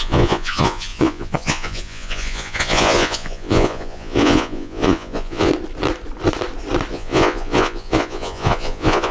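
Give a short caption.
Ice being crunched and chewed close to a lapel microphone: a continuous run of irregular, crisp crunches.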